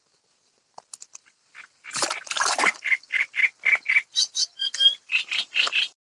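An animal calling: a harsh burst of sound followed by a run of short repeated notes, about three a second, with a few higher whistled notes among them.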